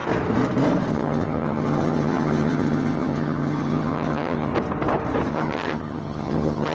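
Two race cars accelerating away down a runway, their engines fading into a steady rushing noise, with a few sharp knocks near the end.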